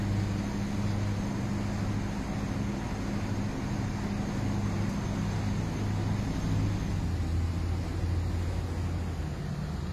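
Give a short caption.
High-speed river catamaran's diesel engines droning steadily under way, with water rushing past the hull.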